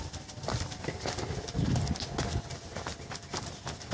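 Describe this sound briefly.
Footsteps crunching through dry leaf litter and brush, with twigs and branches rustling and snapping as someone pushes through.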